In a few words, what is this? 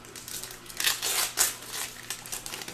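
card pack wrapper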